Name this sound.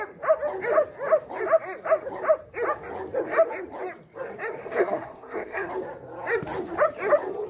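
dog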